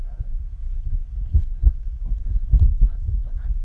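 A steady low hum with several dull knocks, and faint voices in the background.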